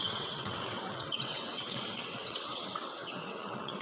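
Basketball game play: a ball bouncing on the court and sneakers squeaking in short, high bursts as players cut and drive to the basket.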